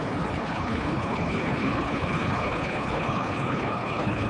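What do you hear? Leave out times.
Korail Suin Line electric multiple unit at the platform over a steady hiss.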